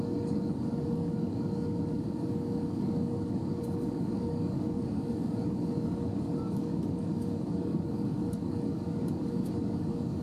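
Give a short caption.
Steady cabin noise inside an Airbus A320 on approach: engine drone and airflow as a dense low rumble with a constant hum on top, unchanging throughout.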